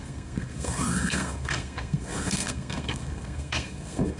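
Nylon paracord being handled and pulled through loops by hand, with soft swishing rubs and a few light ticks.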